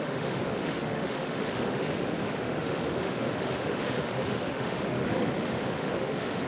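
Union Pacific coal train's cars rolling across a steel rail bridge, a steady rolling rumble with faint regular clicking from the wheels.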